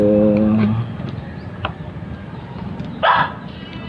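A dog barks once, sharply, about three seconds in, after a brief steady hum at the start.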